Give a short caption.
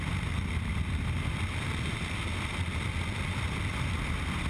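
Steady drone of a propeller aircraft's engine mixed with loud rushing air through the open jump door, heard from inside the cabin.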